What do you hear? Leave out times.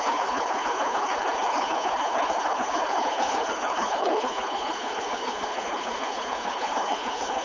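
Hoover front-loading washing machine running an A59 30 °C wash, its motor giving a steady whine, with a few brief knocks.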